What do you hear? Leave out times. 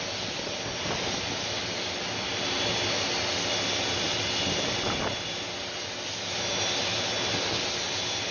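Twin turbofan engines of a Cessna Citation business jet running at idle, a steady whine with high-pitched tones.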